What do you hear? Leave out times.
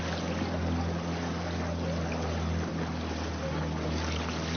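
Motorboat engine running steadily under way.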